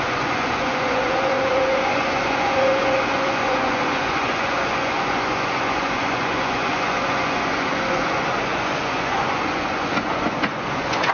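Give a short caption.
Liebherr R 946 crawler excavator's diesel engine and hydraulics working steadily as it digs and swings, with a whining tone that wavers in pitch.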